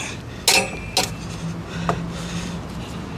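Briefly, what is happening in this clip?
Sharp metallic clinks of a screwdriver and a steel center-stand spring's hook knocking against the motorcycle's steel center stand as the spring is pried into place.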